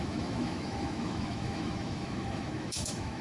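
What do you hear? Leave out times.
CC 201 diesel-electric locomotive (GE U18C type) running with a steady low engine rumble as it shunts slowly past.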